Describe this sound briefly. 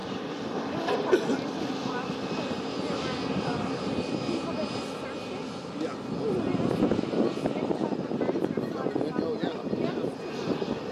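A steady engine drone, with indistinct voices over it.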